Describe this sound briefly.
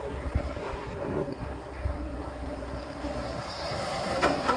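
Diesel engine of heavy earthmoving machinery running steadily.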